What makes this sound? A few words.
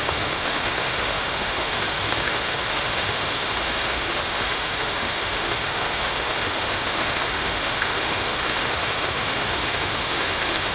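rain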